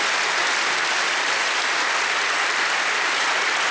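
Audience applauding, a steady sustained clapping that holds at an even level.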